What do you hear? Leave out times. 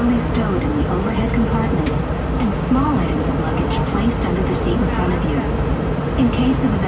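Steady cabin noise of an Airbus A321 airliner in flight, with indistinct passengers' voices murmuring over it.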